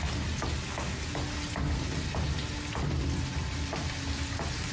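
Chopped onions sizzling in hot oil in a kadai, stirred with a wooden spatula that scrapes and knocks against the pan in short, irregular clicks, a couple of them louder about two and three seconds in.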